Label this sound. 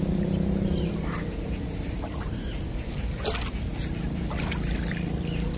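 engine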